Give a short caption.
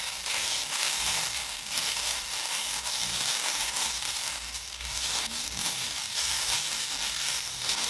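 Disposable plastic gloves crinkling and dry gim seaweed sheets crackling as gimbap is assembled by hand on a wooden board.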